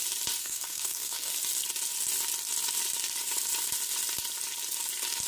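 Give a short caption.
Garlic, onion and ginger sizzling in olive oil in a stainless steel pot, with a utensil scraping and tapping against the pot as it stirs.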